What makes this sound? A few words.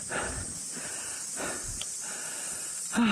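breathing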